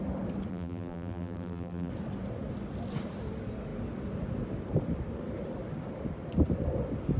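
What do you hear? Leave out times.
Wind buffeting the microphone over a steady low background rumble.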